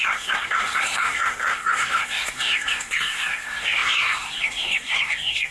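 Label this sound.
chicks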